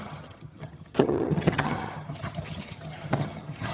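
Cardboard box flaps being pulled open and handled: rustling and scraping of cardboard with a few sharp knocks, the loudest about a second in.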